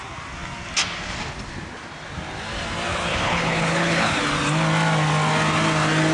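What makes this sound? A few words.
rally car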